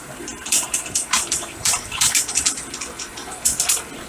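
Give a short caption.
HO scale model train rolling along its track, giving irregular light clicks and ticks from the wheels and cars.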